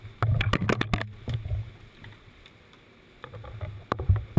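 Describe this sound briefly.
Whitewater creek rushing steadily over boulders, heard from a canoe running the rapids.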